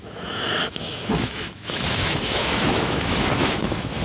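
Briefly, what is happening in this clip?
Small dog lip-smacking with a few wet clicks.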